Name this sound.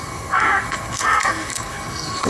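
crow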